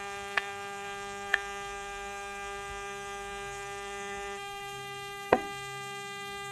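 Lemonade poured from a glass pitcher into a tall glass of ice, a soft pour that stops about four and a half seconds in, with ice clinking in the glass a couple of times and a sharper clink about five and a half seconds in. A steady electrical mains hum runs underneath.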